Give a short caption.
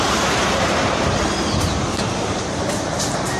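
Road traffic on a town street: a steady rumble of cars.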